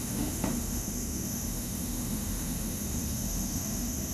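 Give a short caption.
Airbrush spraying paint: a steady hiss of air, with a low steady hum underneath.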